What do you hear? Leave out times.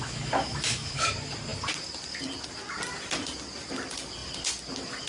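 Wood cooking fire crackling, with a few sharp pops from the burning firewood.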